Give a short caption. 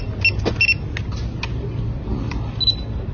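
Drone remote controller giving a flight-battery warning.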